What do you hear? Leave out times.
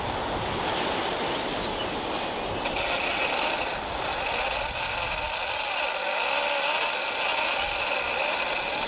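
Heavy conventional shark-fishing reel whining under load while a hooked shark is fought.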